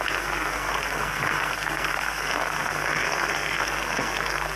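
Steady rain falling and pattering, a dense hiss of scattered drops, over a low steady hum.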